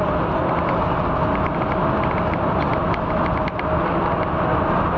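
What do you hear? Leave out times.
A Neoplan AN440 city bus running steadily at speed, heard from inside the cabin: constant engine and road noise with a faint steady whine and frequent light rattling clicks.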